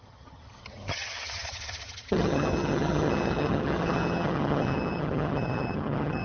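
Loud rumbling wind and rolling noise on the onboard camera of a model airplane near the ground. It cuts in abruptly about two seconds in, with a steady high beep repeating about twice a second. Before it there is a quieter stretch with a high hiss.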